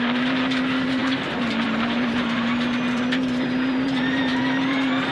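Rally car engine held at high revs on a gravel stage, its steady note dipping briefly twice, over road hiss with scattered ticks of gravel.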